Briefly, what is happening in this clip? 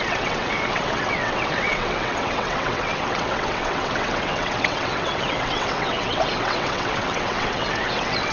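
Mountain stream rushing steadily over rocks, with small splashes and gurgles now and then.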